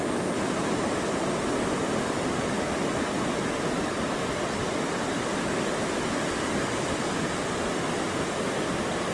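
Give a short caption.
Steady roar of ocean surf breaking.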